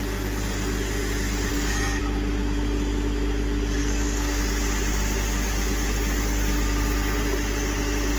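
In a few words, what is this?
locomotive engine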